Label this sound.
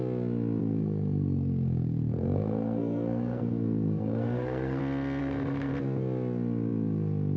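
scooter exhaust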